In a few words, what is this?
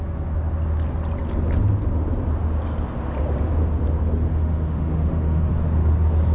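road traffic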